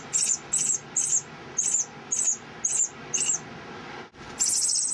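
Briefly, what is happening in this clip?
Pearly-eyed thrasher nestlings begging for food.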